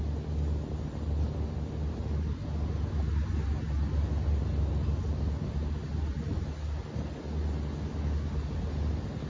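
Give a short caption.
Steady low drone of running machinery with an even rushing hiss over it.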